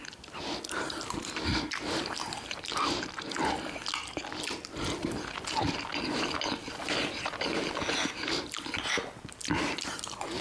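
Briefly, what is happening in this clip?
Close-miked chewing and biting of Greek burger patties and rice, wet mouth sounds going on irregularly, with a few sharp clicks of cutlery on the plate.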